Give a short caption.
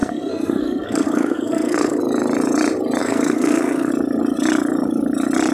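Dirt bike engine running steadily under way on a rough trail, heard from on board the rider's own bike.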